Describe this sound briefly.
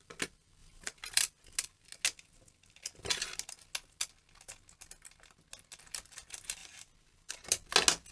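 Irregular metallic clicks and clinks of a PIT chainsaw being taken apart by hand: nuts, the side cover and the bar coming off.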